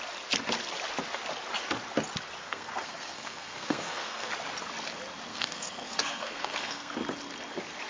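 Water splashing and trickling in the shallows as sit-on-top kayaks and a paddle are worked ashore: a steady wash of water noise with many small sharp splashes and knocks.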